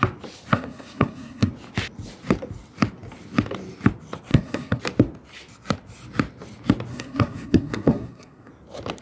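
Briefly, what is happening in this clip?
Knife cutting raw layered pakhlava pastry in a round baking pan.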